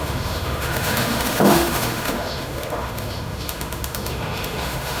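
Rats scrabbling around a metal box trap with grain bedding: small clicks and scratches, with one sharp knock about one and a half seconds in.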